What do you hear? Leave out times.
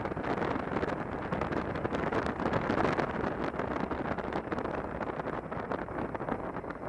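Wind rushing over a helmet-mounted camera microphone while a motorcycle rides along, its engine running steadily beneath the wind noise.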